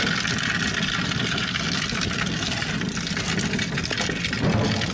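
Fish fillet sizzling in an aluminium-foil tray on a gas grill: a dense, steady crackle of spitting oil that eases off near the end. A brief low thud comes shortly before the end.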